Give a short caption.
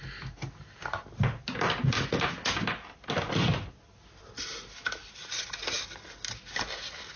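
Plastic clicks, knocks and rubbing as the JBL Link 10 speaker's fabric-covered outer shell is slid back over its inner chassis and pressed home onto its circular pins. The clicks come at irregular intervals, with soft rubbing between them.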